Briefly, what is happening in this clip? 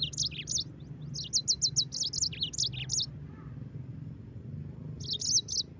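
Yellow-fronted canary (Mozambique canary) singing.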